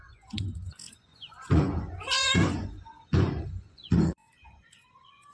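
Grey tabby cat meowing about four times in quick succession, from about one and a half to four and a half seconds in; the call near the middle is the longest and loudest.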